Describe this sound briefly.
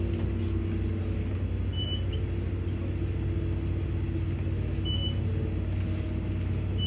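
Mizuma Railway electric train heard from the cab, with a steady low rumble.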